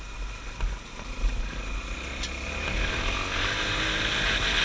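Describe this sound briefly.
Honda XR250 Tornado's single-cylinder four-stroke engine running under way on a rough dirt track, its pitch rising and falling as the throttle is worked.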